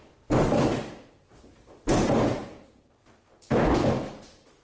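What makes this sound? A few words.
door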